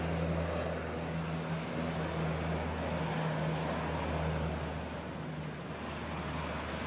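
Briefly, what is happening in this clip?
Antonov An-24's two turboprop engines droning as the aircraft flies past on its landing approach.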